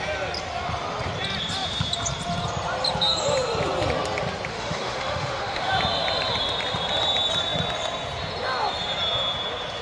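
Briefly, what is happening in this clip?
Volleyball rally on an indoor court: the ball is struck several times by the players as it is passed and hit over the net. Under it runs a steady hubbub of voices, echoing in a large sports hall.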